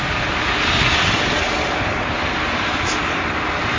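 Claas Jaguar 970 forage harvester with its MAN V8 engine running steadily under load while chopping maize, a dense even drone.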